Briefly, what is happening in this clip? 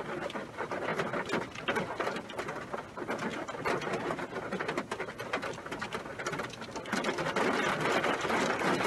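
Heavy rain with hail.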